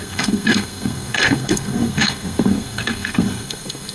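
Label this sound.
pliers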